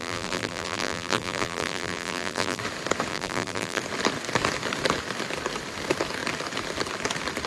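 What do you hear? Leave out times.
Steady rain falling, with many small drops ticking on wet hard surfaces.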